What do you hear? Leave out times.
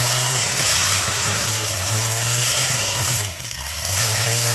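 Several mid-size demolition derby cars' engines running and revving hard together, their pitch rising and falling as the drivers accelerate and back off.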